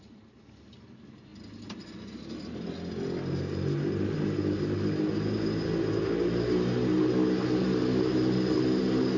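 MWfly aircraft engine on a test bench idling at about 950 rpm, then throttled up about one and a half seconds in. It speeds up over the next two seconds and holds a steady high-rev run.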